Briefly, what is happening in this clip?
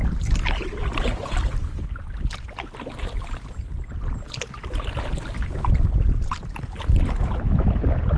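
Kayak paddle strokes splashing and dripping in the water alongside an inflatable kayak, with low wind rumble on the microphone swelling at times.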